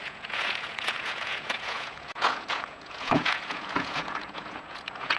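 Dry leaf litter crackling and rustling under something moving unseen, with one loud sharp snap, like a twig breaking, about three seconds in.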